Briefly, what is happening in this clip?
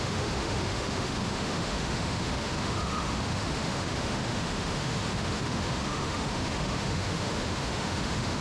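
Waterfall pouring, a steady, even rush of falling water.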